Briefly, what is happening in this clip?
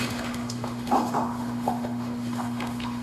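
A dog eating from its bowl on the floor: scattered small clicks and clinks.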